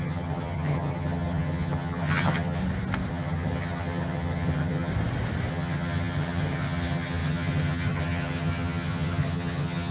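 Steady low engine rumble, with a sharp knock about two and a half seconds in and a fainter click just after.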